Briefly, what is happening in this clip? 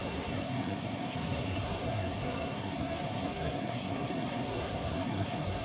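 Steady jet-turbine whine and rush from the parked Airbus Beluga XL, holding two constant high tones at an unchanging level while its upper cargo door is open.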